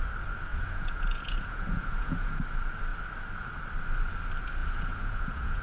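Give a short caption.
Wind rumbling on a helmet camera's microphone high on a building face, under a steady high hum.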